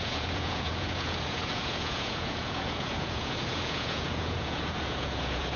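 Steady outdoor background noise: an even rushing with a low rumble underneath, with no distinct events.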